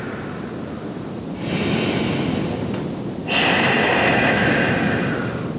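A woman breathing audibly while holding a yoga pose: a soft breath about one and a half seconds in, then a longer, louder breath from about three and a half seconds that slowly fades.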